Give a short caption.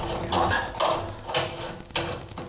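Small irregular metallic clicks and scrapes of hands handling a new boiler circulation pump and working its pipe connections into place by hand.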